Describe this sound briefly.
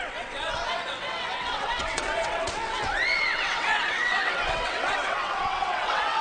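Arena crowd shouting and calling out during a boxing round, many voices at once, with a few sharp smacks of gloves landing.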